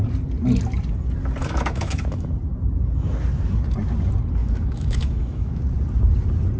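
Shallow seawater trickling and lapping over a steady low rumble.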